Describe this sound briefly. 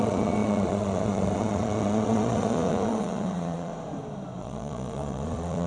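Caterpillar D7R bulldozer's diesel engine running steadily.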